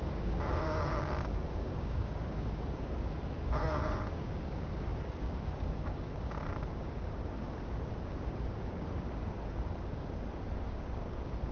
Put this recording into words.
Screeching tree/Vajkard/International Workshop of Art and Design/Zoom h4n